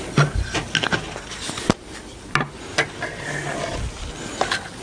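Scattered sharp clicks and knocks, about eight in five seconds and the loudest about two seconds in, from a spice shaker being handled and set down on a table and a fork being picked up.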